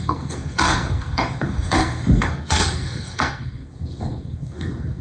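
Rolling pin clicking against a floured stone countertop while dough is rolled out thin: a sharp click with each stroke, about six in the first three and a half seconds, then the clicks stop.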